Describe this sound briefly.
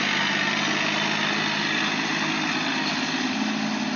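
John Deere 4210 compact tractor's three-cylinder diesel engine running steadily under load as it pulls a 7-foot cultivator through the soil.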